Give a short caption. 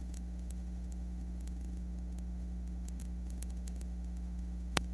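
Steady electrical hum with a faint hiss and a few scattered clicks.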